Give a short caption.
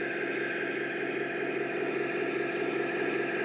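Tamiya 1/16 King Tiger RC model tank running steadily as it drives through grass.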